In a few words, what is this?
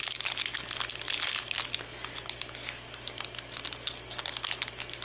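plastic wrapper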